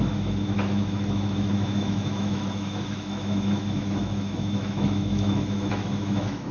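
Siemens iQ100 front-loading washing machine running, its motor humming steadily with a faint high whine as the drum tumbles the laundry. A light knock comes about half a second in, and the sound fades out quickly near the end.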